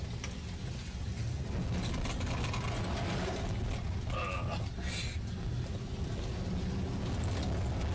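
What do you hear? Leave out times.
Loud engine and road rumble inside a moving truck's cab.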